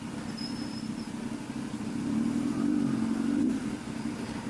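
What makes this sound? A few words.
motorcycle engine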